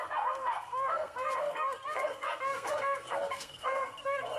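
Beagles giving voice on a rabbit's trail: a quick, continuous string of short, overlapping barks, several a second.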